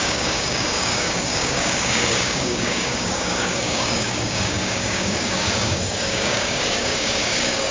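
A steady hiss at an even level, with a faint low hum beneath it.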